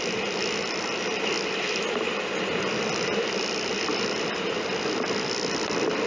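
Steady rushing noise of wind and water on a sailing Hobie Cat 16 catamaran, muffled by the camera's waterproof case. A few sharp knocks sound in the second half, the loudest about five and a half seconds in.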